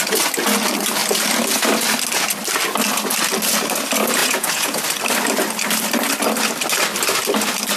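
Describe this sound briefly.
Home-built bird scarer running: an old pump jack driven by an electric motor jerks a rope up and down over the trees. The plastic milk jugs and plastic bags hung on the rope flap and rattle in a dense, irregular clatter.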